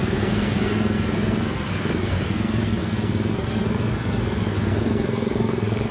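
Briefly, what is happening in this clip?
Motorcycle and car engines running and idling in a queue of traffic at a railway level crossing: a steady engine drone.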